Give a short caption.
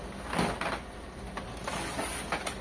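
Plastic clicks and knocks from an HP Officejet 7612 printer's right-side cover being pulled off and handled.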